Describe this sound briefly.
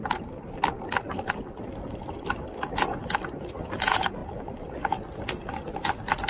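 Loose parts of the moving vehicle that carries the camera rattling and clicking irregularly as it rolls along a paved road, over a low steady rolling rumble.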